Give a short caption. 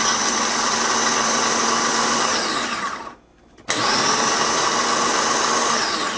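Philips Multichopper's electric motor spinning the ChopDrop blade through cut onion while its top is held down, running steadily.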